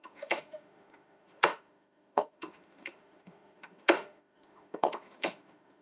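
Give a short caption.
Irregular light clicks and taps of a spanner and brake parts being handled at a motorcycle's rear brake caliper during brake bleeding.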